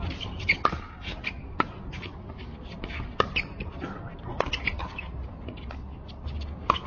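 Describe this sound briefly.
Pickleball doubles rally: paddles striking the hollow plastic ball and the ball bouncing on the hard court, a string of sharp pocks at uneven spacing, about a dozen in all.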